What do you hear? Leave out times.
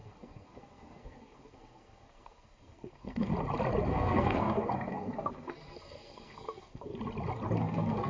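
Scuba diver breathing through a regulator underwater: short hissing inhalations alternating with longer, louder rushes of exhaled bubbles, four or five breaths in all.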